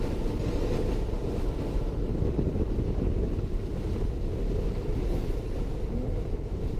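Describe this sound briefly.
Porsche Cayman S's 3.4-litre flat-six heard from inside the cabin under hard track driving. The engine note climbs and breaks repeatedly as it accelerates and shifts, over loud road and wind noise.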